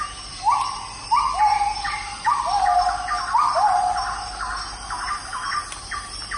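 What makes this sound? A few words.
bird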